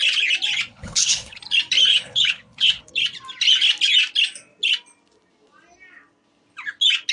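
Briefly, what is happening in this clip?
Budgerigar warbling: a rapid, chattering stream of chirps, clicks and squawks in phrases broken by short pauses.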